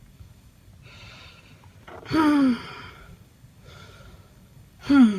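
A person sighing in exasperation: a breath, then a falling sigh about two seconds in, another breath, and a wavering sigh near the end.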